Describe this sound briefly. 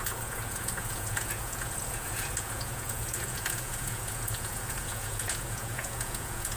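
Chopped garlic frying in hot ghee with cumin seeds in a small tadka ladle: a steady sizzle with scattered pops and crackles.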